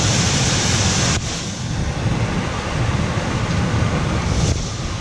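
Steady rumbling noise of wind buffeting the microphone over water pouring across a small concrete weir, with a brighter hiss in the first second and a half. No firecracker bang is heard.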